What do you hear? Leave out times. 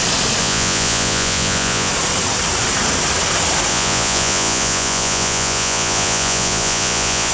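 Water pouring in a thin sheet over a stone wall and splashing into a foaming channel below.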